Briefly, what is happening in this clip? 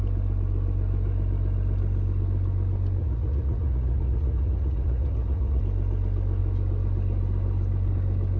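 A fishing trawler's diesel engine running with a steady, loud, low drone that holds an even level throughout.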